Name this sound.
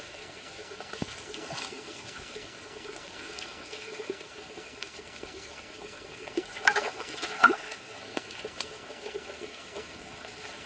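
water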